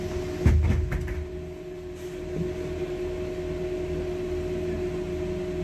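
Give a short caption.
Interior sound of a Mercedes-Benz O405N2AC city bus running: a steady low hum carrying a constant whine.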